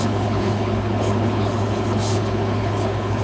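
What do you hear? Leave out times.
A steady low hum, with faint light scratches of a mechanical pencil drawing on paper scattered through it.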